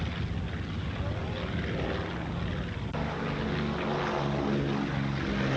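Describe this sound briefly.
The radial piston engines of a twin-tailed World War II bomber droning as it flies past.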